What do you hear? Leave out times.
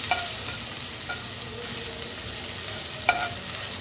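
Ghee tempering sizzling in a pot as green chilli, ginger and coriander paste fries in it, with a metal spoon stirring and clinking sharply against the pan a few times.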